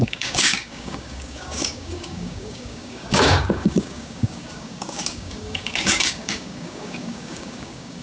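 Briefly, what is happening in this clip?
Nerf Elite foam-dart blaster being worked and fired.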